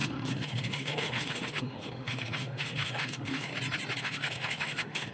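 A hand tool scraping and rubbing against cement plaster on a wall in quick, repeated strokes, broken by a few short pauses. A low steady hum runs underneath.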